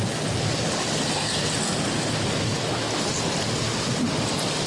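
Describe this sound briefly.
Ocean surf washing against the boulders of a rock jetty, a steady rush, with wind rumbling on the microphone.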